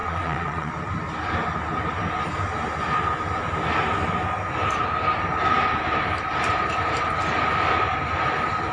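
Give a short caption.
Heavy construction machinery running steadily: the engines of the crane and rotary piling rig setting a large steel foundation casing. A steady high whine runs over it.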